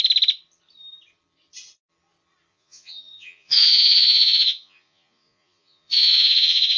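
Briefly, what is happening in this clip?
Prenjak lumut bird lure call.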